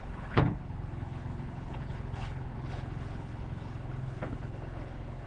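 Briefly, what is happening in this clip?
A boat's engine running steadily at an even pitch.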